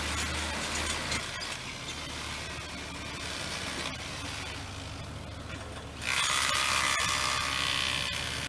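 An engine running steadily under the clatter of metal work on the sign. About six and a half seconds in, a power tool starts up with a loud, high whine for about two seconds, then the sound cuts off suddenly.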